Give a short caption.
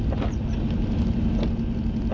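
Car driving on a snow-covered road, heard from inside the cabin: a steady low engine and road rumble.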